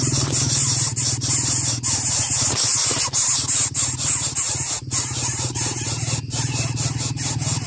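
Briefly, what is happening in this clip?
Greater coucal nestlings begging in the nest as the adult feeds them: a steady, high, hissing squeal that flickers rapidly, over a low steady hum.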